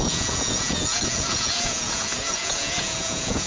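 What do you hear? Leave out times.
Cordless angle grinder with a flap disc grinding rust off a steel frame: the hiss of the abrasive on metal over the motor's whine.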